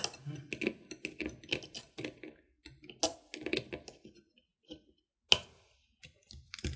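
Small irregular clicks and ticks of pliers and fingers handling nylon nuts and plastic parts while fastening a racing drone's flight-controller stack, with one sharper click about five seconds in.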